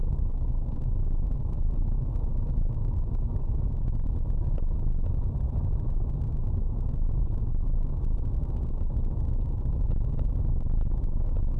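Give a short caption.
Steady rumble of road and engine noise inside a car's cabin while it cruises along an open highway.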